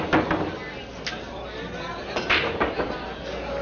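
Break shot in 10-ball pool: a loud crack as the cue ball smashes into the rack, followed by scattered clacks of balls hitting each other and the rails over the next few seconds. Bar chatter runs behind.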